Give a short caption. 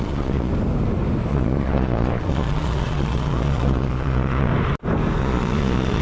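Wind buffeting the microphone over a motorcycle riding along a road, with the engine's low drone underneath.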